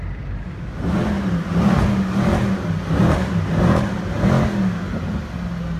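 Mercedes C63 AMG's 6.2-litre V8 revved in a series of about six quick throttle blips, each rising and falling, starting about a second in as the car pulls slowly past.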